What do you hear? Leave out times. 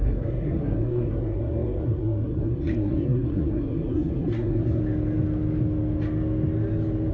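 Can-Am Maverick X3's turbocharged three-cylinder engine running at a steady, moderate speed, heard from inside the open cab as it drives along a dirt trail. Its pitch dips briefly a few times as the throttle eases, with scattered light rattles and clicks from the chassis.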